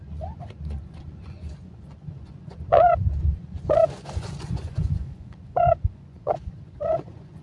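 Grey francolins giving short, clipped calls: a faint rising chirp near the start, then a louder pair about two and a half and three and a half seconds in and three more near the end.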